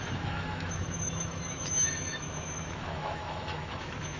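Virginia & Truckee No. 29, a 2-8-0 steam locomotive, running slowly toward the listener with a steady low rumble. A thin high squeal comes and goes over it.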